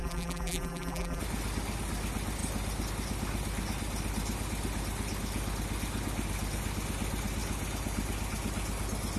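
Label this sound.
crane engine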